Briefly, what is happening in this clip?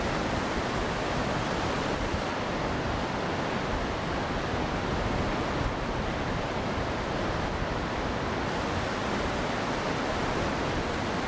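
Steady rush of a waterfall and its cascade tumbling over rocks.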